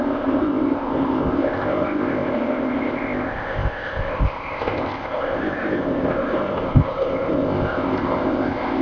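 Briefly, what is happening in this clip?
Ecotric 48V fat-tire e-bike riding on pavement.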